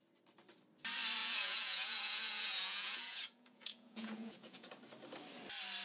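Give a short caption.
Angle grinder fitted with a sanding disc running under load as it sands a wood slab, its high whine wavering up and down in pitch for about half the time before it cuts off.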